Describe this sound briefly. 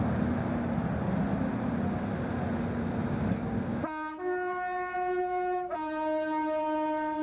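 Train running through a station.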